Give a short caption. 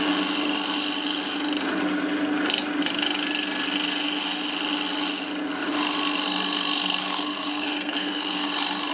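Wood lathe spinning an ash bowl blank while a hand-held turning tool cuts it: a steady hum from the spinning lathe under a continuous rasping hiss of shavings peeling off, the cut easing off briefly a few times as the tool is repositioned.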